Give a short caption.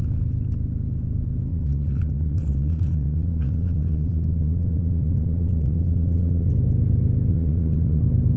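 BNSF freight train's diesel locomotives approaching, their engines a steady low drone that slowly grows louder.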